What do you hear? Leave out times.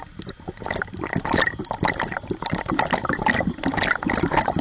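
Scuba diver breathing through a regulator underwater.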